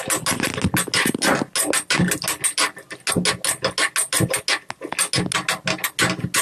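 Steel spoon scraping and tapping against a small iron kadai while stirring cashew nuts frying in ghee: a quick, uneven run of clicks and scrapes, several a second.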